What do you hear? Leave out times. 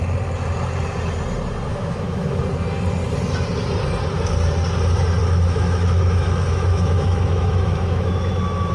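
Heavy diesel engines of a Case IH sugarcane harvester and a New Holland 3630 tractor running steadily under load while harvesting cane.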